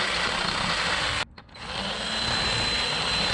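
Power tool spinning a grinding bit inside the bore of a small-engine intake insulator, opening it up to gasket-match it to the carburetor. It runs steadily with a thin whine, cuts out just under one and a half seconds in, then starts up again.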